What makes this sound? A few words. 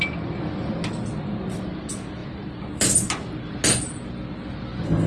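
metal hinge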